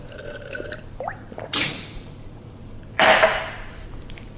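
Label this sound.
drinking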